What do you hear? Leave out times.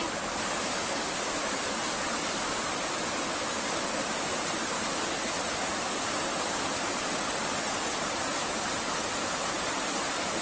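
River water running over rocks: a steady, unbroken rush of flowing water.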